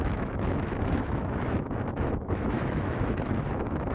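Wind buffeting the camera microphone: a steady, rumbling noise that eases briefly about two and a half seconds in.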